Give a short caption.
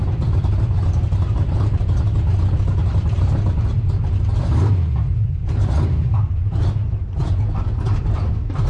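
The 1951 International rat rod's cammed engine running.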